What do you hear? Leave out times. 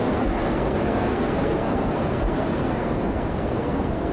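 Wind blowing in a steady, continuous rush, with no single gust standing out.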